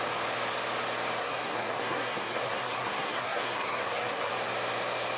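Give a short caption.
Heavy engine running steadily, with a dense rushing noise over it, at an even level throughout.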